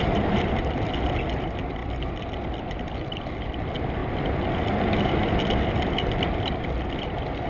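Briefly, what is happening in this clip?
Water rushing past a GoPro's waterproof housing as it is towed underwater on a fishing dredge, with the low hum of the boat's engines and propellers carried through the water.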